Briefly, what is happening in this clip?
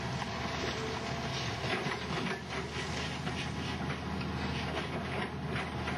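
Tracked hydraulic excavator engine running under load while its arm breaks and shoves the concrete slabs of a bunker. Irregular cracking, knocking and grinding of breaking concrete runs over the engine's steady low hum.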